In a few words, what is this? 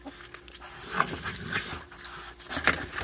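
raccoon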